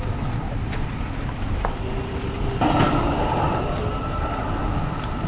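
Steady low rumble of wind and rolling noise from a moving bicycle, with a faint steady tone joining about three seconds in.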